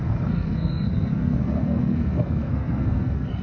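Outdoor street ambience from amateur night footage: a steady low rumble with faint voices in it.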